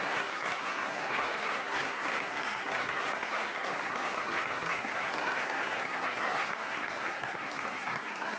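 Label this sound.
crowd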